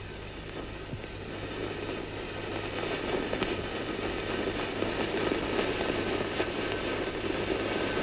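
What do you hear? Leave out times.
A lit homemade firework fizzing and hissing with scattered crackles as it burns. The hiss slowly grows louder before the firework goes off.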